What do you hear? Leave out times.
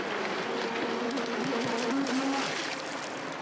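Pro Boat Shockwave 26 RC boat's electric motor whining over a river's steady rush.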